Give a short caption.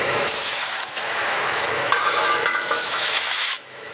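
QTJ4-26A concrete block making machine running.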